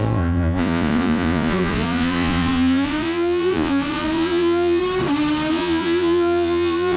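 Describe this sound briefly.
Naturally aspirated Honda Civic hatchback drag car making a full-throttle pass: the engine revs climb steeply and drop back at each upshift, over and over.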